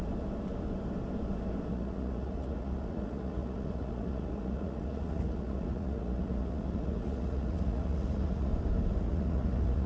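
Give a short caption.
A car driving on city streets.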